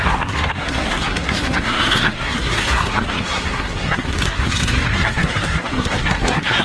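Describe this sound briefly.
Mountain bike descending a rocky dirt trail, heard from a helmet camera: tyres crunching over loose stones with many quick irregular knocks and rattles from the bike. Steady wind rumble on the microphone runs underneath.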